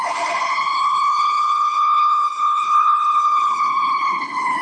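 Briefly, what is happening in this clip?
A fire engine's Federal Q mechanical siren winds up and wails.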